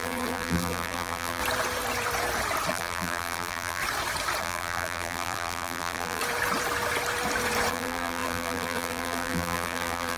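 Steady rush of running water, like a small stream. A faint, steady hum comes and goes twice, once in the first couple of seconds and again in the second half.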